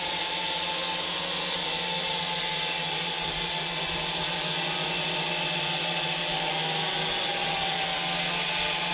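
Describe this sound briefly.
A large quadcopter's four 1000 kV brushless motors spinning 14-inch carbon-fibre props, buzzing steadily in flight. A low hum runs under a high, airy whir.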